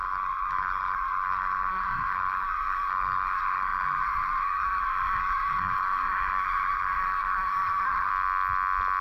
Lake Kermezys, Lithuania, underwater sound
Underwater sounds in lake Kermezys. Intensity varies depending from the sun intensity.